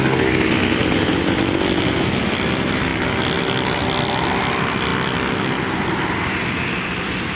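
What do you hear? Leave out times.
Steady road traffic.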